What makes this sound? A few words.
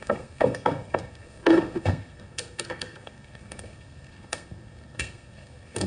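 ATV starter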